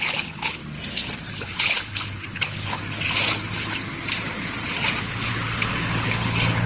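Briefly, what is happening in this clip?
Water splashing, sloshing and dripping as a mesh colander is dipped and lifted in a large basin of water, in many small irregular splashes.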